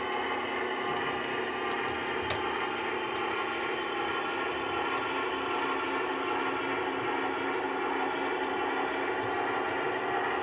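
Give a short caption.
Model GWR streamlined diesel railcar running along the track, giving a steady diesel engine drone that grows slightly louder as it approaches.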